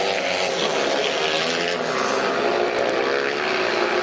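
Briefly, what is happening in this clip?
Speedway motorcycle engines running hard on the track: 500cc single-cylinder methanol bikes with a buzzing drone whose pitch rises and falls as the bikes pass and change speed.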